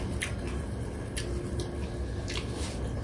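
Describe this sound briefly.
Eating sounds: chewing and biting, with scattered short clicks and crunches, over a steady low background hum.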